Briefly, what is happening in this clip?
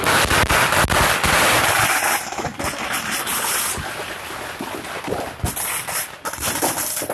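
Ground-level fireworks going off in a dense, rapid crackling and popping of many small bangs, growing louder and easing off in stretches.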